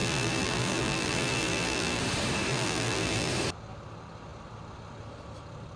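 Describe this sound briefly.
Fighter jet engine running on the ground: a loud, steady rush with a high whine.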